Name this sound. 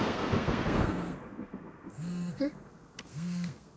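thunder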